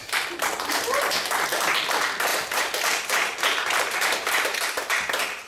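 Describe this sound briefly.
Audience applauding.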